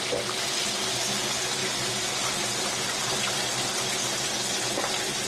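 Tap water running steadily into a stainless colander of sliced onions as hands squeeze and rinse them, washing out excess salt.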